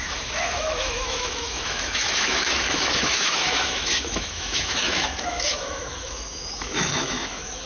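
Outdoor ambience with scattered clicks and rustles of a handheld phone being moved among leafy potted plants, with a louder rustle about three and a half seconds in.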